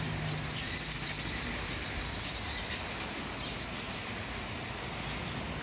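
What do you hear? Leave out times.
City street traffic.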